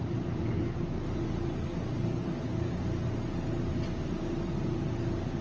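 Bench-mounted glassworking torch burning steadily, a constant rush of flame noise with a steady hum underneath, as glass is heated in the flame.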